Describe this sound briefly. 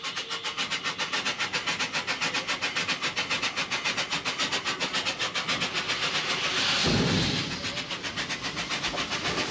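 Glover steam logging locomotive under way.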